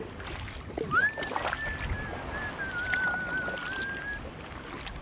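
Double-bladed kayak paddle dipping and pulling through calm sea water, with splashes and drips off the blades. A thin, wavering whistled note rises about half a second in and runs past the middle, then comes back briefly near the end.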